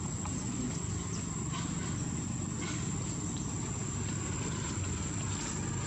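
Outdoor background noise: a steady low rumble under a thin, continuous high whine of insects, with a few faint clicks.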